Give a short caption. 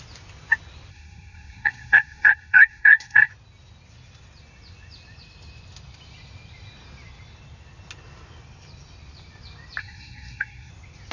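Turkey pot call scraped with a wooden striker, giving two runs of hen yelps: a short run of about seven notes.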